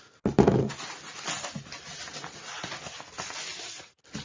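Paper padded mailer rustling and crinkling as a packaged item is pulled out of it, with a short vocal sound about half a second in.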